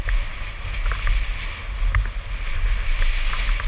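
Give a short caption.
Mountain bike descending fast on a loose dirt and gravel trail: wind buffeting the helmet-mounted action camera's microphone with a steady low rumble, tyres hissing and crunching over the gravel, and frequent sharp clicks and knocks from the bike over bumps.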